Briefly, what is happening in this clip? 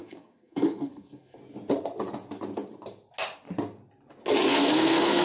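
Knocks and clicks of a steel mixer-grinder jar and its plastic lid being set on the base.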